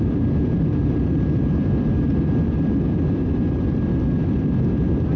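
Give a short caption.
Cabin noise inside an Airbus A320-216 climbing after takeoff: the steady low rumble of its CFM56 jet engines and the air rushing past the fuselage, with a faint steady high tone above it.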